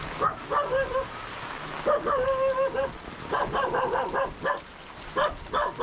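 A dog barking in short repeated runs over steady heavy rain, with one longer drawn-out call about one and a half seconds in.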